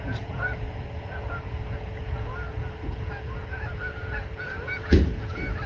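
A flock of geese honking: many short, overlapping calls throughout, with a single thump about five seconds in.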